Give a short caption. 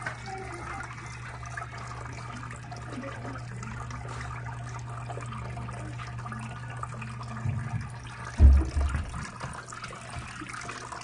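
Small homemade tiered fountain running: water trickling and splashing from tier to tier into its basin.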